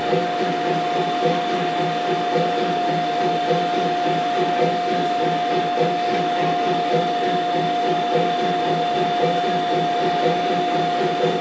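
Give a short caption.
Small electric motor and gearing of an On30 model steam locomotive whining steadily as the train rolls along the track, with a fast, even pulsing under the whine.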